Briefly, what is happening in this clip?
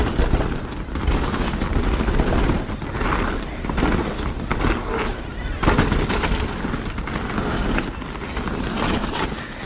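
Mountain bike rolling fast down a dirt and gravel trail: tyre noise over the gravel with frequent knocks and rattles from the bike over bumps, and wind on the microphone.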